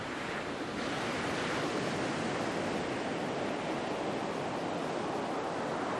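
Ocean surf breaking and washing up a beach, a steady rushing noise that grows slightly louder about a second in.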